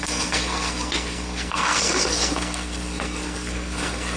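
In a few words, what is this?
room tone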